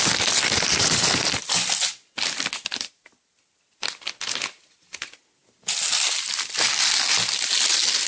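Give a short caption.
Plastic courier mailer and the black plastic bag inside it crinkling as a hand rummages in them and pulls out a book: a long loud spell of crinkling, a pause with a few short rustles.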